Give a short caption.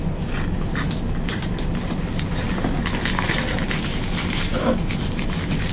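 Clear plastic wrap crinkling as it is handled and folded by hand, in many quick crackles.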